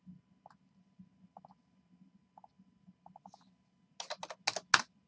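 Typing on a computer keyboard: scattered faint key clicks, then a quick run of about five louder keystrokes a little over four seconds in.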